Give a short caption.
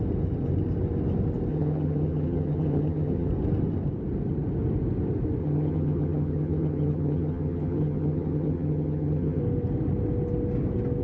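Cabin noise of an Airbus A321-200 descending on final approach: a steady rumble of engines and airflow, with one engine tone held at the same pitch throughout.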